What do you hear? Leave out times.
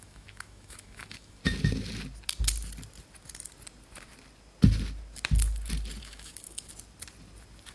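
Hands rubbing and squeezing peanuts in a bowl to crack off their papery red skins.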